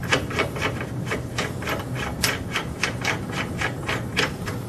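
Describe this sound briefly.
Large steel rear axle nut being threaded by hand onto a motorcycle's rear axle against the brake backing plate.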